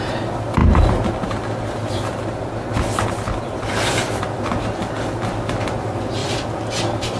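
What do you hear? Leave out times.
A ceramic vase being handled and set down on a table.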